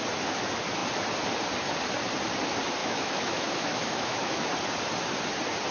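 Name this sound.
waterfall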